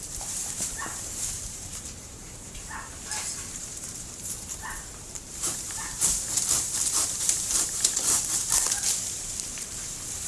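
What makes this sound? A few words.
pruning shears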